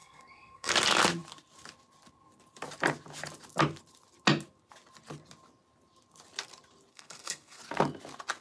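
A deck of tarot cards being shuffled by hand: a longer burst of riffling cards about a second in, then a series of short, separate card slaps and flicks every second or so.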